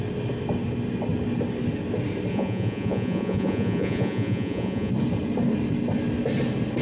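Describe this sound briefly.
Mangala Lakshadweep Express passenger train running along the track, heard from aboard: a steady rumble of wheels on rail.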